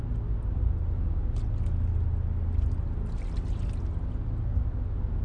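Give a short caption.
Water scooped up in cupped hands and poured back down, four short splashing pours spread through the stretch, over a low steady droning hum.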